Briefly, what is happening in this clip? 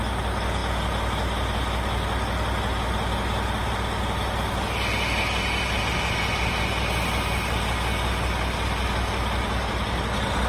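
KiHa 40 diesel railcar's engine idling with a steady low hum.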